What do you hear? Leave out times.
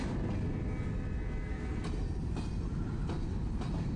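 Freight train of covered hopper cars rolling past at a grade crossing.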